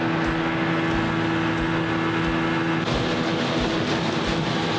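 Outboard motor running steadily as the fishing boat travels across the water, with a low regular thump about every two-thirds of a second. About three seconds in, a rush of wind and water grows louder over the engine.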